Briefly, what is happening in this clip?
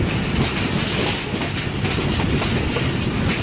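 Passenger train running at speed, its wheels clattering steadily over the rail joints, with occasional sharper clacks.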